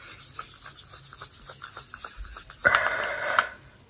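Wooden craft stick stirring a thinned glue mix in a small plastic cup: faint, rapid little scrapes and taps against the cup, with a short louder rasping noise about three seconds in.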